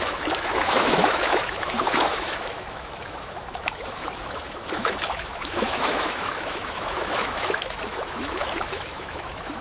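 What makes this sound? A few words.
waves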